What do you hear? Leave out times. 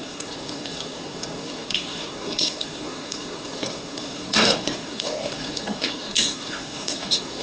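Close-up eating sounds: a person chewing a mouthful of sticky rice and dried-fish dip, with mouth smacks and about eight short sharp clicks scattered through.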